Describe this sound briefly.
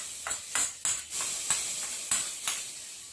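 Hot fried spice masala scraped from an iron kadai into a pot of sambar with a metal spoon.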